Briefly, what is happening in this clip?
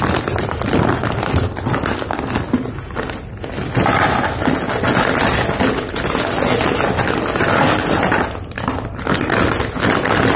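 A crinkly plastic biscuit wrapper crackling and rustling in irregular bursts as a hand digs biscuits out of it, with biscuits dropping into a plastic bowl.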